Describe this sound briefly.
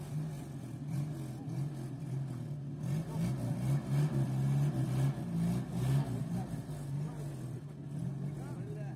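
UAZ off-road vehicle's engine running hard under load as the stuck 4x4 tries to drive out of deep mud.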